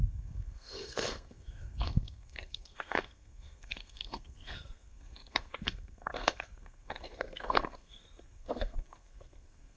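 Footsteps crunching on loose scree as a hiker walks downhill, in irregular steps about one or two a second.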